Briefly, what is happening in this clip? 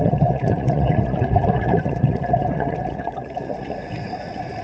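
Underwater sound picked up by a diver's camera.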